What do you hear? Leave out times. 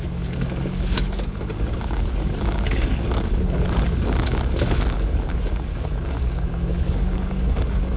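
A 4x4 vehicle crawling over a rough trail: a steady low engine drone whose pitch rises and falls, with frequent knocks and rattles.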